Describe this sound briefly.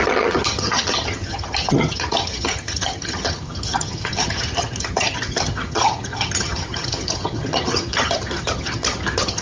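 Two dogs eating rice off plates: chewing and licking, with many short clicks as tongues and muzzles knock the plates, and a few louder scrapes of the plates.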